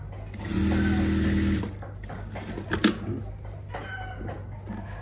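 Industrial lockstitch sewing machine running in one burst of about a second, then a sharp click about three seconds in, over a steady low hum.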